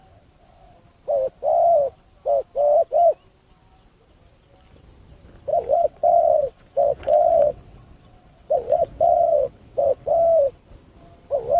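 Spotted dove cooing: bouts of short, low coo notes, each note rising and then falling, about every three seconds. Fainter coos are heard in the first second.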